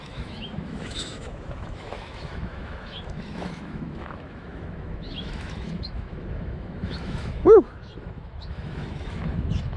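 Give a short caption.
Low rumble of wind and handling noise on the microphone while a hooked largemouth bass is played on a baitcasting rod and reel.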